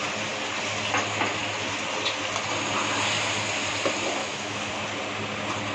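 Curry masala sizzling in an aluminium karahi, with a few sharp clinks of a metal slotted spoon against the pan as it is stirred. Partway through, water is added to the pan, turning the thick masala into a gravy.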